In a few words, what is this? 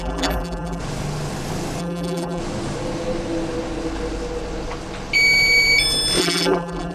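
beep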